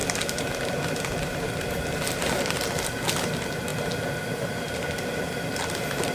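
Clear plastic poultry shrink bag crinkling a few times as a whole plucked chicken is pushed down into it, over a steady background hum.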